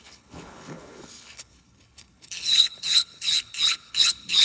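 Electric nail drill bit sanding the surface of an acrylic nail in quick back-and-forth passes, each pass a sharp, high grinding stroke, about three a second. The strokes start a little past halfway in, after a couple of seconds of quieter rubbing.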